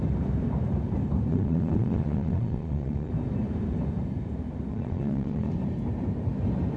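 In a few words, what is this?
passenger train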